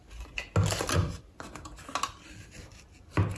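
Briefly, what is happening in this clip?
Foil lid being peeled back from a plastic dessert cup, with a few sharp knocks and light clicks and crinkles as the cup and its plastic packaging are handled on a hard countertop.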